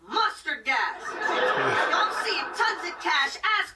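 A man chuckling and laughing, with voices talking throughout.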